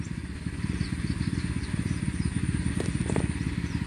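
A faint, steady low engine rumble in the background, like a small motor running, with a few soft knocks near the end.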